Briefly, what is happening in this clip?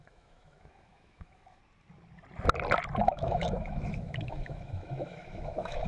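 Muffled underwater sound of a swimmer moving through water, picked up by a GoPro in its waterproof housing: gurgling and bubbling with many sharp clicks.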